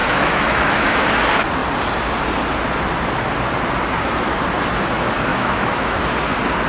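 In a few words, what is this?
car door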